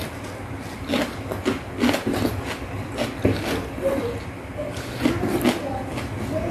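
Close-up eating sounds: a metal spoon scraping and tapping on a paper wrapper as it scoops thick-sauced rujak cingur, with chewing and lip smacks between. A string of short, sharp clicks and smacks, irregularly spaced, over a faint steady low hum.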